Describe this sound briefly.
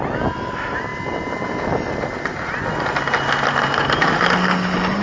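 Electric RC model plane's brushless outrunner motor (Rimfire 1.60) and 18x10 carbon propeller spinning up for takeoff: a steady high whine.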